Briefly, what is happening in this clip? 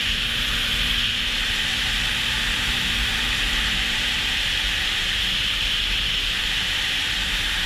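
Quad ATV engine running at a steady cruising speed, mostly buried under loud, steady wind rush and rumble on the microphone, its pitch shifting slightly now and then.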